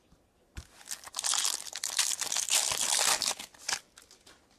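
Foil wrapper of a 2020-21 SPx hockey card pack being torn open and crinkled by hand, a rapid crackling rustle that starts about a second in and stops at about four seconds.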